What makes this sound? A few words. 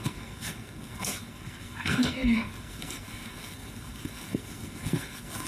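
packaging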